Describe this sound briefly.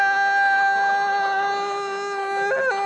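A man's long, high-pitched cry of pain held on one note.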